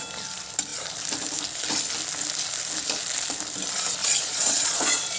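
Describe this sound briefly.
Sliced onions and chopped tomatoes sizzling in hot oil in a metal wok while a metal spatula stirs and scrapes against the pan, clinking now and then.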